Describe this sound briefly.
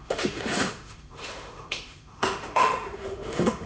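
Cardboard packaging inserts and plastic parts of a Dyson V10 cordless vacuum being handled during unboxing: irregular knocks, clicks and rustles as pieces are lifted out and set down on a hard tabletop.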